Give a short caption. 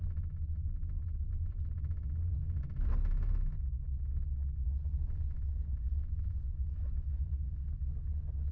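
Steady low rumble inside a moving Strawberry gondola cabin as it rides the cable up the slope.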